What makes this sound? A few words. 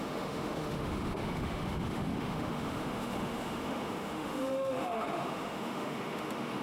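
distant voices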